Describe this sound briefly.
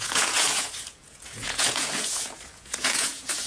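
Paper wrapping being crumpled and torn off a small cardboard parcel by hand, in irregular crinkling rustles and tears.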